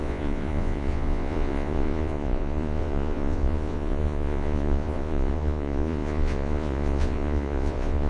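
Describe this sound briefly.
Subway train running, heard from inside the car: a steady, loud low rumble with rattling and clatter.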